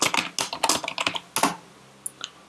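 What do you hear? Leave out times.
Typing on a computer keyboard.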